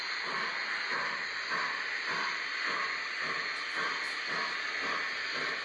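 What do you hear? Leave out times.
O-gauge model train running on three-rail track.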